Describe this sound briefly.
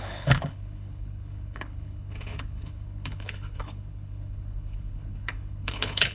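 Scattered light clicks and short rustles from hands handling small tools and an iPhone 7 logic board on a work mat, over a steady low electrical hum.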